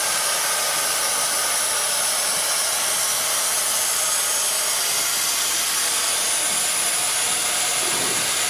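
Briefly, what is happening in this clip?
Steam hissing loudly and steadily from beneath Southern Railway Q class 0-6-0 No. 30541 as it stands, billowing out around the wheels and frames.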